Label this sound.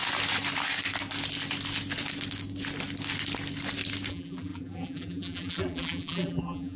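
aluminium foil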